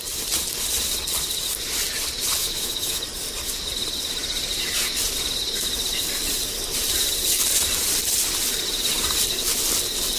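Insects chirring in a steady, finely pulsed high trill, with scattered soft clicks over it.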